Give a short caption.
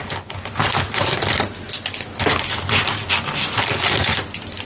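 Plastic markers and pens clicking and rattling against each other as a hand rummages through a packed fabric pencil case, with rustling of the case's fabric. The clicks come irregularly throughout.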